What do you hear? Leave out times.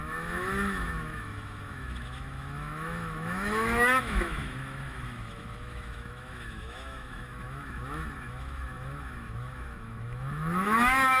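Ski-Doo XRS snowmobile's 800 E-TEC two-stroke engine revving up and down under the throttle.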